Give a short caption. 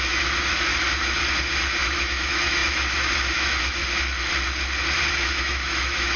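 Light propeller aircraft in level flight: a steady low engine and propeller drone with air rushing past, unchanging throughout.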